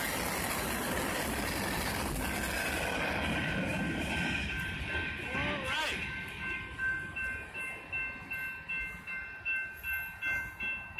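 Kansas City Southern freight train rolling over the crossing, its noise fading about three and a half seconds in as the cars clear. Under it, the crossing's warning bell rings on in a steady, quick repeating stroke while the gates stay down.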